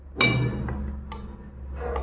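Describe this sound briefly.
Metal cutlery clinking against dishes on a laid table: a few sharp clinks that ring briefly, with softer handling noise between them.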